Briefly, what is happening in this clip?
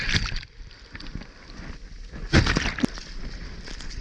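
A breaking shorebreak wave rushing over a mouth-mounted GoPro.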